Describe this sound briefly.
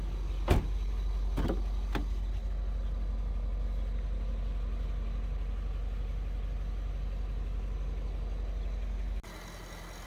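BMW E39 M5's 4.9-litre V8 idling steadily after a cold start, with a deep even drone.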